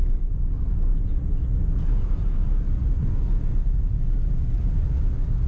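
Steady low rumble of a Suzuki Alto Lapin (HE33S) under way, its three-cylinder kei-car engine and tyre noise heard from inside the cabin.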